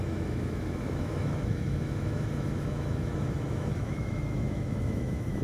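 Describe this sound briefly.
Royal Enfield Continental GT 650's parallel-twin engine running under way, with wind and road noise.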